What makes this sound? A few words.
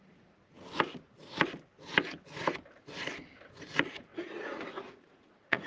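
knife chopping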